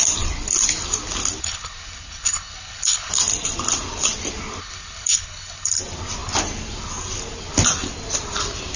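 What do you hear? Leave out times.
A person chewing and biting crunchy food close to the microphone: irregular crisp crunches.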